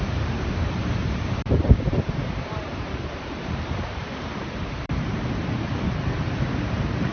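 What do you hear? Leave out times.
Vernal Fall in Yosemite, heard close up in its spray: a loud, steady roaring rush of falling water across all pitches.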